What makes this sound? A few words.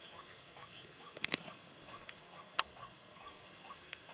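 rustling, waterhen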